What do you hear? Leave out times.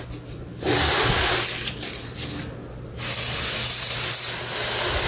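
A person breathing close to the microphone: several breathy, hissing breaths.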